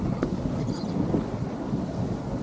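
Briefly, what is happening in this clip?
Dog sled running along a packed snow trail: a steady low rumble from the runners grinding over the snow, mixed with wind buffeting the microphone.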